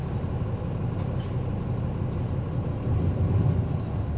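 Diesel engine of a 2009 NABI 416.15 transit bus (Caterpillar C13 ACERT) running, heard from on board as a steady low rumble. It grows louder for about a second around two and a half seconds in.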